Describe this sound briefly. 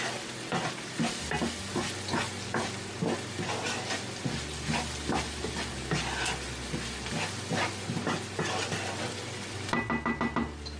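Wooden spoon stirring and scraping precooked rice as it fries in an aluminium pot, a steady sizzle under frequent irregular scrapes.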